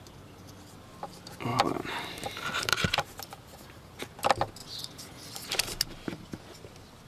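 Light metallic clicks, taps and rustling as crimped spade wire terminals are handled and touched against the terminals of a horn rocker switch, in scattered bursts with a sharp click near the end. No horn sounds: the switch does not work wired this way.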